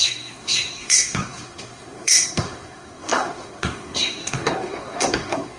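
Short squeaks and clicks of wires being worked into the wiring terminals of a LiftMaster garage door opener, with two sharp, louder snapping clicks about a second and one and a half seconds in.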